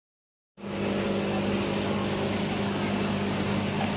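Steady electric hum and hiss of aquarium air pumps and filters, starting abruptly about three-quarters of a second in and running on without change.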